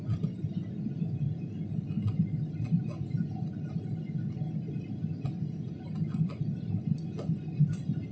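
Steady low rumble of an airliner cabin in flight, from the engines and the air rushing past the fuselage. A few small clicks, and a louder knock near the end.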